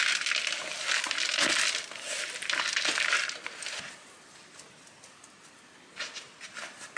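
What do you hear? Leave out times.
Hands kneading sticky raisin dough with chopped almonds in a plastic mixing bowl.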